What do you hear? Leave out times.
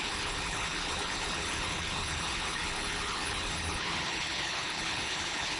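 Sawmill band saw cutting a hardwood log of bengkirai (yellow balau) on its carriage: a loud, steady sawing noise that shifts in tone several times as the cut goes on.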